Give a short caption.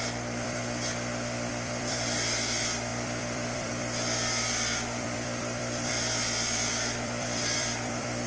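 Bench grinder with a steel wire wheel running at a steady hum.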